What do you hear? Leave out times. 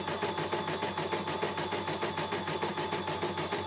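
CNY E900 computerized embroidery machine stitching a design: a fast, even run of needle strokes.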